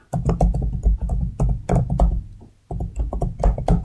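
Typing on a computer keyboard: a run of quick, irregular key clicks, with a short break about three seconds in.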